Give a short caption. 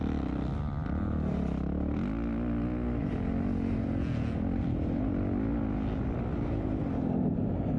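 Motocross dirt bikes racing, their engines revving up and falling back over and over as they accelerate, shift and ease off, with more than one bike heard at once.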